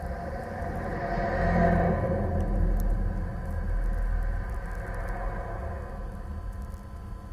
study of abandoned railway bridge over the highway. contact microphones on the rails and electromagnetic antenna Priezor for the electro field